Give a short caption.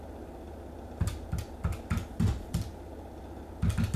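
Typing on a computer keyboard: irregular clusters of sharp key clicks with short pauses between.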